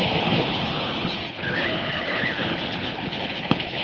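Sandstorm wind blowing steadily, with a wavering high-pitched cry lasting about a second midway and a single sharp click near the end.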